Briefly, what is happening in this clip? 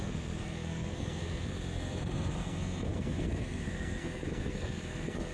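Motorcycle engine running steadily while riding along, heard from the pillion seat with wind noise on the microphone.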